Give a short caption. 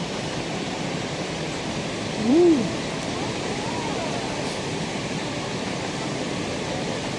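Steady rushing sound of running water, even and unbroken.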